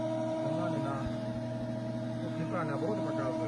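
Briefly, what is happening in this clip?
Old DC electric motor with brushes, run from a speed controller, spinning at a steady speed with a steady whine and hum.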